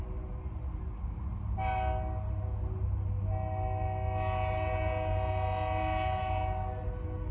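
A horn sounding with several tones together: one short blast, then a long blast of about three and a half seconds, over a steady low rumble.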